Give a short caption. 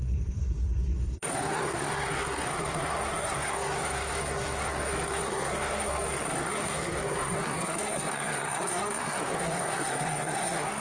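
Cabin sound of a Beech 18's twin radial engines as it rolls over a grass strip.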